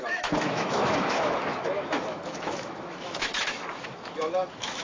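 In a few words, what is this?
gunfire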